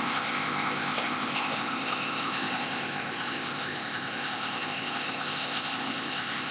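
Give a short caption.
Handheld canister torch flame hissing steadily as it heats flatware pieces for sweat soldering.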